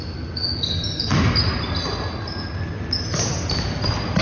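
Basketball game on an indoor court: sneakers squeaking on the floor and the ball bouncing, with louder thumps about a second in and near the end.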